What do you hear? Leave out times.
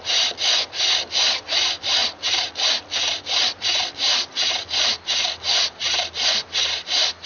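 Wooden-frame bucksaw cutting through a log of hard firewood.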